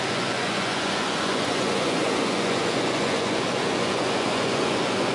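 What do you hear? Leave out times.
Cabin noise of a Cessna 207 in flight: the steady drone of its piston engine and propeller under a broad hiss of rushing air.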